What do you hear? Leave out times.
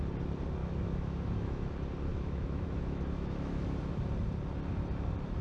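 Steady rumble of a moving road vehicle's engine and tyres at an even speed, with wind noise on the microphone.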